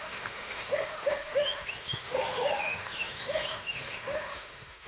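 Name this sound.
cat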